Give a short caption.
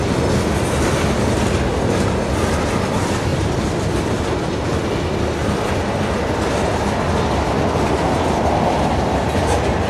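Freight train rolling past fast and close: a steady rumble of steel wheels on rail, with a constant rapid clatter as the boxcars and tank cars run over the track.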